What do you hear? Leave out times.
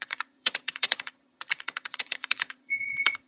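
Typing on a keyboard.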